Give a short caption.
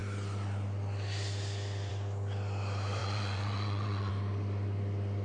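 Steady low background hum.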